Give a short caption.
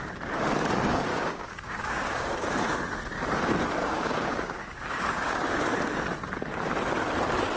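Skis scraping and hissing over hard, tracked-up piste snow.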